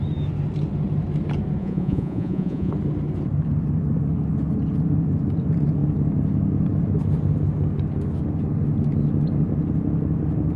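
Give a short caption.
A steady, low engine drone that holds one pitch throughout, with scattered faint ticks over it.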